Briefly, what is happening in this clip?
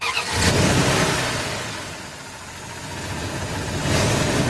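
Small birds chirping in quick repeated series over a faint steady tone.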